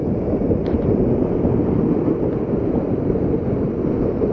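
Waterfall pouring down a rock face close by: a steady, even rush of falling water and spray.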